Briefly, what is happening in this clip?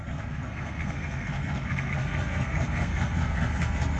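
A diesel locomotive hauling a passenger train approaches and passes.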